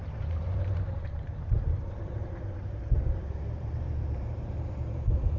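Low, steady rumble of wind buffeting an outdoor action-camera microphone, with three dull thumps spread through it.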